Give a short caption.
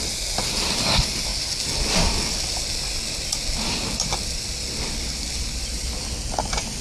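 Scattered plastic clicks and knocks as a gas cartridge is twisted into the base of a Campingaz portable gas grill, over a faint steady hiss.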